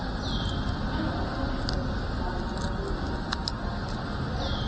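Steady outdoor background rumble with a few faint clicks, and two short high chirps falling in pitch, one about half a second in and one near the end.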